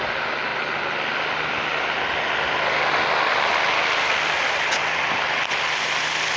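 Steady rushing noise with a faint low hum under it, and two light clicks about four and a half and five and a half seconds in.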